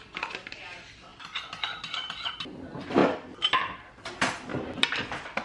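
Metal spoon scraping and clinking against a plastic yogurt cup and a ceramic bowl as yogurt is spooned out. Dishes are handled, with a series of sharp clinks and knocks that come thicker in the second half.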